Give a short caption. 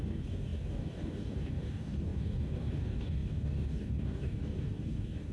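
Freight train of BNSF covered hopper cars rolling past: a steady low rumble of steel wheels on rail.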